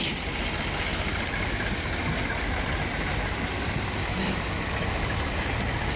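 Swaraj tractor's diesel engine running steadily.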